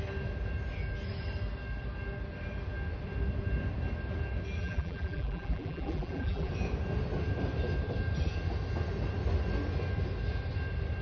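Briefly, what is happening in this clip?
A freight train of autorack cars rolls past a grade crossing with a steady low rumble of wheels on rail.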